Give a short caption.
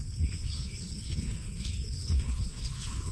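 Insects chirping steadily in the vegetation.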